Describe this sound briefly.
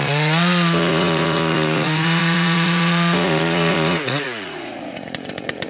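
Echo CS-590 two-stroke chainsaw cutting a log at full throttle, its high-speed screw set rich, so the engine note wavers with a burble that clears up as the saw is pressed into the wood.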